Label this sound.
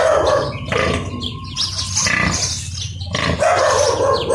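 pig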